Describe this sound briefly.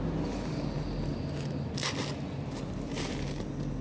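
Hand trowel scraping and digging into soil, with a few sharp scrapes and clicks as the blade hits earth and weed fabric.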